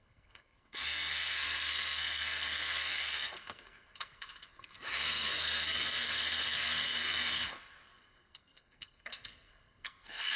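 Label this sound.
air ratchet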